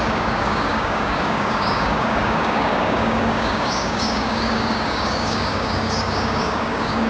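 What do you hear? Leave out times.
Outdoor ambience.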